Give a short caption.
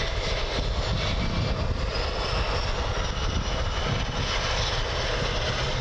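Aircraft turbine engines running on the apron: a steady high whine over a low rumble.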